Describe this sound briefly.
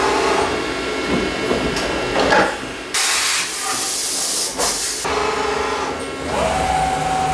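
CNC vertical milling machine running: spindle and axis motors give a steady mechanical whine of several tones that shifts abruptly several times.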